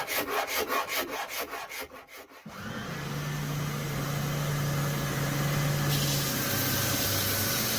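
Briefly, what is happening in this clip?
A hand rasp is worked back and forth over the wooden guitar body in an even rhythm of strokes, carving the arm and belly contours.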